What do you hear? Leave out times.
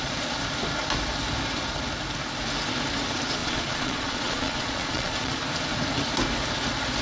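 Seasoned braising liquid bubbling and sizzling steadily around pieces of kabocha squash in a pan over high heat, reducing until it is nearly dry. A few light clicks come from the wooden spatula knocking against the pan.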